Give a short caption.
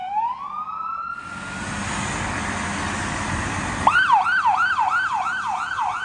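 Fire apparatus sirens on emergency runs. A wail rising and falling gives way to a fast, rapidly repeating yelp.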